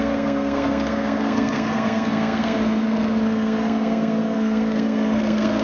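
Ferrari F12berlinetta's V12 engine, in Novitec N-Largo trim, running at low, steady revs as the car drives slowly past; a loud, deep, even note that holds about the same pitch.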